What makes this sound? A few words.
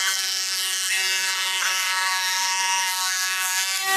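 wood planer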